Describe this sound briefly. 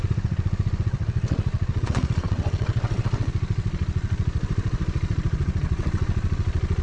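Motorcycle engine running steadily while riding, with a few sharp knocks and rattles.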